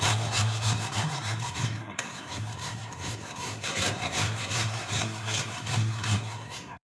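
Candied ash gourd (petha) rubbed against the coarse side of a stainless steel box grater: a quick, steady rhythm of rasping strokes that stops abruptly near the end.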